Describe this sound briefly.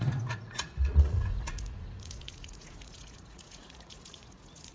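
Water splashing and dripping from the spout of an old hand-operated water pump.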